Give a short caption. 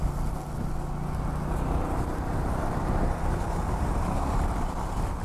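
Royal Enfield Meteor 350's single-cylinder engine running steadily at road speed under heavy wind and road noise.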